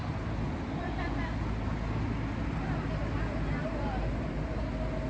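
Steady low rumble of city traffic with faint, indistinct voices, and a faint held tone over the second half.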